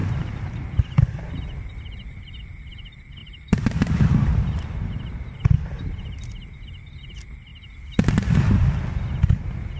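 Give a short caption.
Aerial fireworks display.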